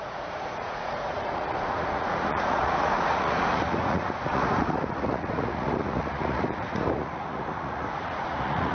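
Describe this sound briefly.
Diesel freight locomotives running as the train moves through a rail yard, mixed with steady highway traffic noise.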